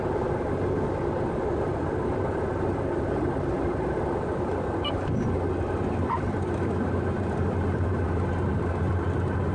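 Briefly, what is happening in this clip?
Cessna 172's piston engine and propeller running steadily, heard from inside the cabin while the plane is over and on the runway.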